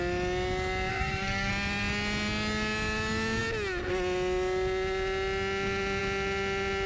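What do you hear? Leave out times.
2008 Yamaha R6's 600 cc inline-four with an Akrapovic exhaust, heard from the rider's seat on the move. It runs at high revs with short dips at gear changes.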